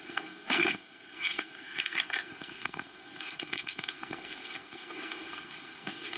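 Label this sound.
footsteps in snow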